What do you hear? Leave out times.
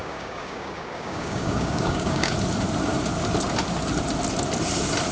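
Steady machinery noise.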